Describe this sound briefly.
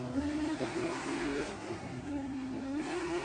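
Drift cars on track: engines revving up and falling back over and over, over a steady hiss of tyre squeal.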